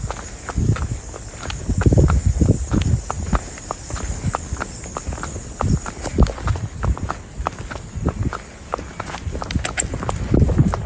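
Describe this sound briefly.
A horse's hooves clip-clopping on an asphalt road at a walk, in an irregular run of sharp clops.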